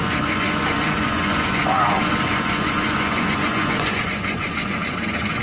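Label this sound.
boat motor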